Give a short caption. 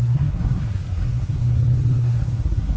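A steady low rumble, its sound lying almost entirely in the deep bass.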